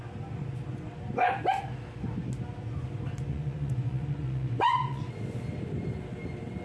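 A small dog barking: two quick barks about one and a half seconds in, then one more about four and a half seconds in, over a steady low hum.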